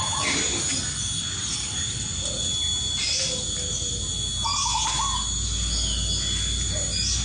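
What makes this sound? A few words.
dove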